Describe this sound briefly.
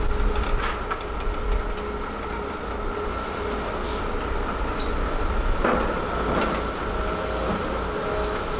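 Hitachi Zaxis 330LC hydraulic excavator's diesel engine and hydraulics working under load, with a steady whine. A few crashes of soil and rock dropping into a dump truck's steel bed.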